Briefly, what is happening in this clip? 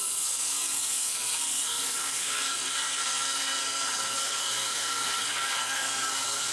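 Table saw fitted with a 7 1/4-inch circular saw blade, ripping a thin strip off a wooden board.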